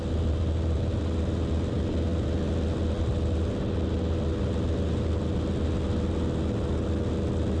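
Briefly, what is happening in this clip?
A Cessna 140A's engine and propeller droning steadily in flight.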